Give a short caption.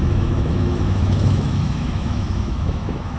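A procession of touring motorcycles passing below one after another, their engines running in a steady, loud stream.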